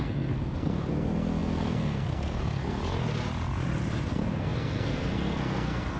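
Several dirt bike engines running and revving up and down as the group rides along, under a heavy rush of wind on the microphone.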